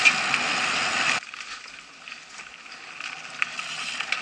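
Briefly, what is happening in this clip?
Mountain bike riding fast down a dirt forest trail, heard from an action camera in its housing: steady rolling and rattling noise with frequent small knocks as the bike runs over roots and stones.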